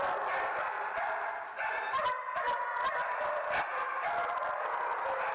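Dogs barking and yipping almost without pause, the sharp barks mixed with longer, held, howl-like calls that shift in pitch.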